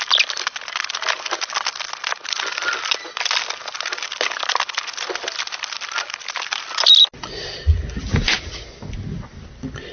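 Scissors cutting through paper in a quick run of snips and rustles for about eight seconds. Then quieter paper handling with a single sharp click.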